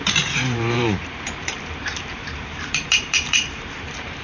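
A short humming 'mmm' with falling pitch from someone chewing, then a quick run of about four sharp clinks of oyster shells and tableware being handled, a little past halfway.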